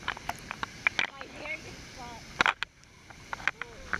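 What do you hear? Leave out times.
Water slapping and splashing against a GoPro's waterproof housing held at the surface of a swimming pool below a waterfall: a rapid, irregular run of sharp clicks and taps over the steady rush of the falls.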